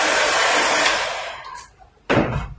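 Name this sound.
heat gun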